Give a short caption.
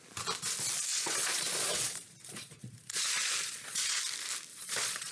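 Plastic packaging crinkling and tearing as an item is unwrapped by hand.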